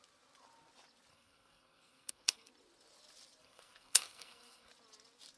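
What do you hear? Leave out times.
Scissors snipping through the stems of citrus fruits on the tree.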